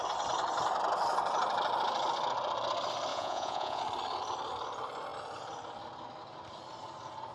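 Model class 25 diesel locomotive's DCC sound decoder playing Sulzer diesel engine sound through its small speakers, mixed with the clatter of model wheels on the track. It grows louder to a peak about a second or two in, then fades slowly as the train passes by.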